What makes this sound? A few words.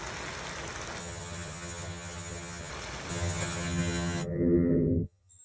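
simmering sauce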